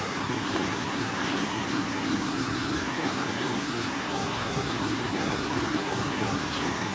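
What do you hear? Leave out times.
Large sheet-fed offset printing press running: a loud, steady mechanical din with a fast, even rhythm and no pauses.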